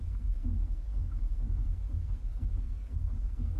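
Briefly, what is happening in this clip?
Continuous uneven low rumble of a Hobie Revolution 16 pedal kayak under way through calm water, with faint light ticks scattered throughout.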